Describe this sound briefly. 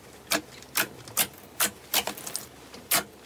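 Slime being worked by hand.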